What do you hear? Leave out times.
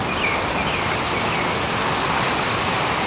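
Small birds chirping in short repeated clusters over a steady rush of outdoor background noise.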